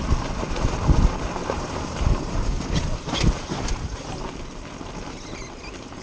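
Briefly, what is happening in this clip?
Dirt bike being ridden over a rough dirt trail: its engine runs under steady wind noise, with frequent short knocks and clatter from the bumps.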